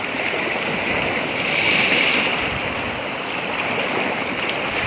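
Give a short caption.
Steady wash of moving water.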